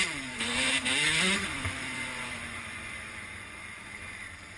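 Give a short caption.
Dirt bike engine revving up and down over and over as the throttle is opened and closed, heard from a mount on the bike, with loud rushing surges each time it opens up.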